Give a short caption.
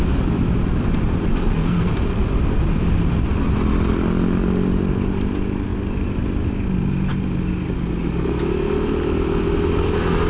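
Yamaha automatic scooter's engine running under way.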